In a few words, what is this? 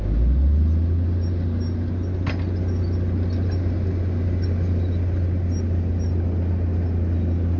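dump truck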